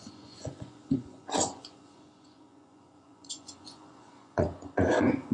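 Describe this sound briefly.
Metal platter of a Rane Twelve DJ controller being handled, lifted off and set back onto its spindle base: a few scattered knocks and scrapes.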